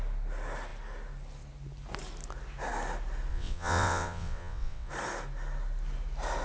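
A man breathing heavily and audibly, a loud breath in or out about every second.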